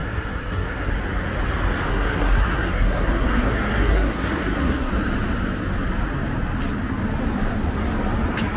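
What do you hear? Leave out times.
City street traffic: a steady low rumble of cars.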